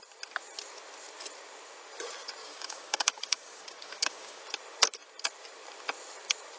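Computer keyboard keys clicking: scattered single taps and short quick runs of keystrokes, over a steady hiss.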